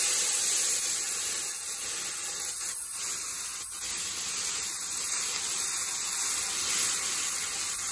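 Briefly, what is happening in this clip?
Fresh coconut milk poured into hot oil and red curry paste in a kadai, sizzling.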